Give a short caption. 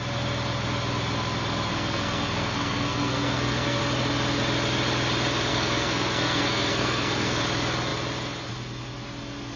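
Steady engine hum from the restoration company's service van, which has hoses run out.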